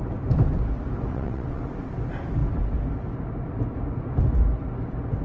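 Steady low rumble of a car driving, heard from inside the cabin, with a few faint knocks.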